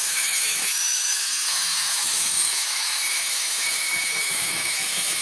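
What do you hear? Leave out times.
Electric angle grinder with an abrasive disc cutting and grinding rusty square steel tubing, running loud and steady with a high grinding noise.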